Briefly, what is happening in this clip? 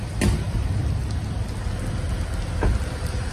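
Steady low engine hum.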